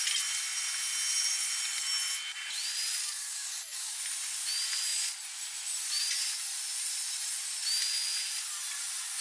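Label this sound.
angle grinder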